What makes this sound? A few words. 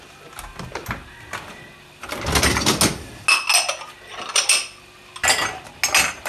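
kitchen sounds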